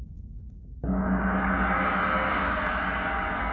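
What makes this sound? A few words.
gong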